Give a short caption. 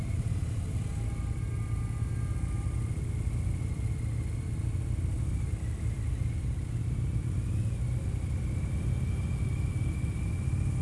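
Harley-Davidson touring motorcycle's V-twin engine running steadily on the move, heard from the rider's seat with wind noise on the microphone.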